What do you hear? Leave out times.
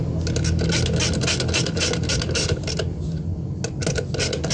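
Hand ratchet wrench clicking in quick runs, with two short breaks, as the nuts on a truck's rear axle shaft flange are snugged down evenly, not yet at full tightness.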